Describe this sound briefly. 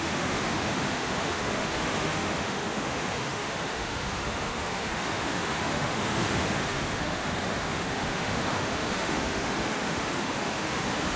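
Ocean surf breaking and washing over rocky ledges: a steady rush of water noise.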